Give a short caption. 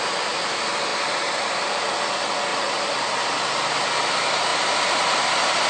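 A DC motor with a flywheel spinning up under PWM speed control.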